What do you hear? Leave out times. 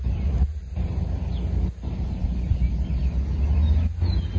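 Wind rumbling and buffeting on a phone microphone, with several brief drop-outs, and a few faint bird chirps above it.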